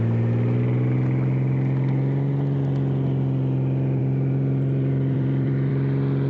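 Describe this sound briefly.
Light propeller plane's engine running with a steady drone.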